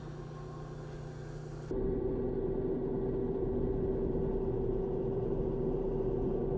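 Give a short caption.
Metal lathe running steadily while turning a steel bushing, with a steady whine over a dense hum.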